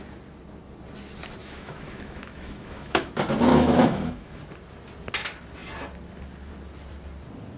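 A sharp knock, then a chair scraping back across the floor for about a second as someone gets up from a table, followed a second or so later by a couple of light knocks, over a low steady hum.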